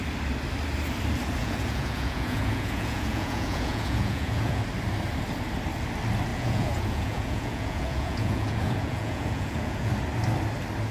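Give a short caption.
Street traffic noise at a city crossing, with street trams rolling past on their rails.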